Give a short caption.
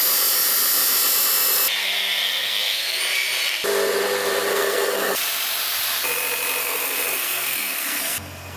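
Abrasive cut-off saw grinding through a steel pipe: a loud, harsh grinding with whining tones that rise and fall, jumping abruptly several times between spliced stretches of the cut.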